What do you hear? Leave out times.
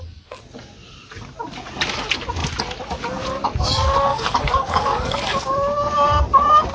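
Laying hens clucking in a coop.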